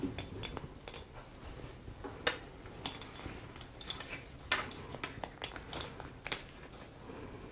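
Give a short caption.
A choker with a small attached lock being handled and fastened around a statue's neck.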